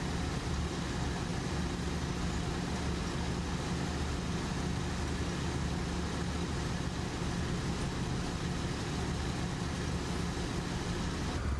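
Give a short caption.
A motorcycle engine running steadily at idle.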